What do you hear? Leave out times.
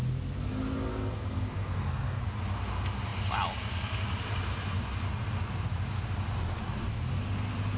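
Toyota 4Runner's exhaust through a newly fitted MagnaFlow aftermarket muffler, a low, throaty rumble heard from inside the cabin with the windows down while the truck drives at low revs, swelling and easing as the throttle changes.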